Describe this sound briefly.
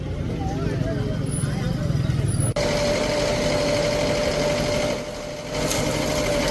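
Bulldozer engine running steadily under load while demolishing a house.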